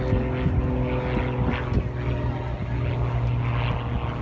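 Propeller engine of the Super Stinker aerobatic plane droning steadily overhead as it circles trailing smoke, with a few brief knocks.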